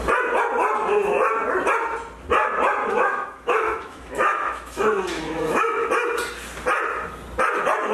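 Dogs barking over and over, a steady run of barks at one to two a second.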